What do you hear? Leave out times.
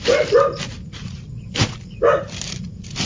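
Clear plastic sheeting over a mushroom growing bed rustling and crinkling in sharp separate strokes as it is lifted and pressed back down by hand. A dog barks briefly a few times in the background.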